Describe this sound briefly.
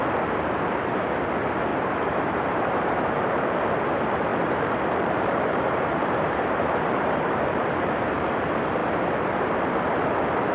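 Steady, loud rush of wind and engine noise from a TrueLite Part 103 ultralight aircraft in flight, holding even throughout.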